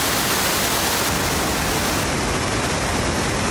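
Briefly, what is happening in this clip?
The Rhine Falls, a large river waterfall, heard close up: a loud, steady rush of water crashing over rocks.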